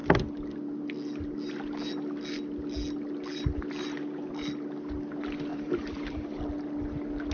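Steady electric motor hum from a bass boat, with water against the hull. A single sharp knock comes about half a second in, and faint light ticks come about twice a second for a few seconds.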